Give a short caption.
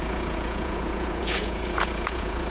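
Outdoor street ambience: indistinct voices and a road vehicle.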